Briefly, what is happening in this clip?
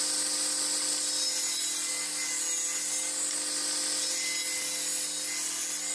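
Table saw running with a steady motor hum while its circular blade rips a series of wooden boards fed along the fence. Each cut brings a harsh, high sawing noise over the hum, swelling and easing many times.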